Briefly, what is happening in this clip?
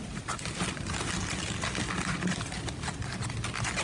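9 mm plastic strapping band crinkling and clicking as it is folded, bent and slid through the weave by hand: faint, irregular crackles and taps.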